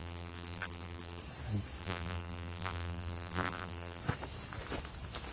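A steady, high-pitched insect chorus fills the air. Scattered footsteps and light crackles come through the undergrowth in an irregular series.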